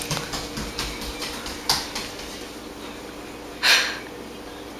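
Quick bare footsteps of a running toddler pattering on a hardwood floor, growing fainter as she runs off. A short breathy noise comes about four seconds in, over a faint steady hum.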